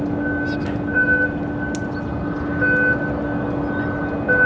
Soundscapes > Urban
St Nazaire-Industrial Bulk Port- crane bip ambiance
Unloading dock, hudge unloading crane, bib while moving.